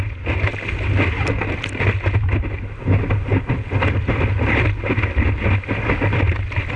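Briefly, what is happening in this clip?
Water rushing and splashing against a surfboard and its nose-mounted action camera as the board moves through whitewater, with wind buffeting the microphone. Loud, constant rumble crossed by many small splashes and knocks.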